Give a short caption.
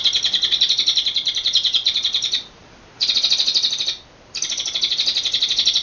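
Lovebird singing its ngekek: long unbroken runs of high, very rapid rattling chatter.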